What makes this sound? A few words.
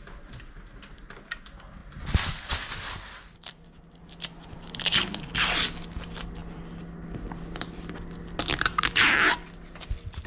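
plastic film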